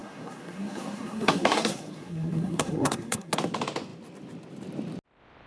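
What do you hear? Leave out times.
Pneumatic roofing nailer shooting nails into asphalt shingles in quick runs of shots, with shingles scraping and rustling between them.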